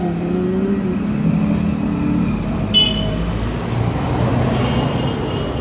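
Outdoor street background noise with road traffic, and a brief, sharp, high-pitched toot about two and a half seconds in.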